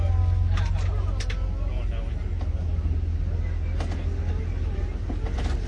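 Safari ride truck running with a steady low rumble as it drives along, with a few knocks and rattles from the vehicle. Faint voices are heard in the first couple of seconds.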